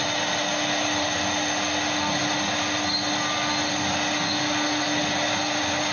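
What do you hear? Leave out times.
CNC router spindle running, its bit routing an ornamental relief into a wooden panel. The noise is loud and steady, with a constant tone under it and a few faint ticks.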